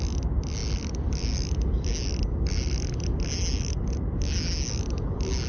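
Spinning reel whirring in about ten short, rapid bursts while a springer is fought on light 10 lb line, over a steady low rumble.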